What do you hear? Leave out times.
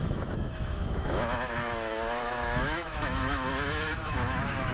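Single-cylinder two-stroke engine of a 2015 KTM 125 SX motocross bike revving hard, its pitch rising and falling with the throttle through the track sections.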